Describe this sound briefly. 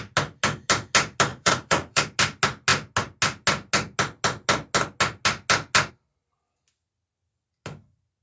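Hammer riveting copper nails in a wooden dory's planking: a few light taps.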